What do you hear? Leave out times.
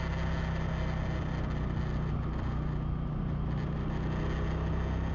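Small automatic scooter engine running at a steady pace while riding, a constant low drone with a rushing noise over it.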